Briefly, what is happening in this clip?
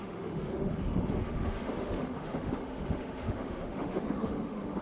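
Jasion EB7 2.0 e-bike riding over loose gravel and sand: a rough, steady crunching rumble from the tyres.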